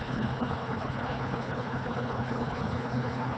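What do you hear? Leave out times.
Claas Lexion combine harvesters at work in a grain crop: a steady drone of the engine and threshing gear, with a few steady engine tones.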